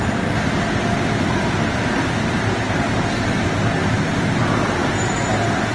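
Machinery of an automatic fresh pho noodle production line running: a steady, even mechanical rumble with no breaks or changes.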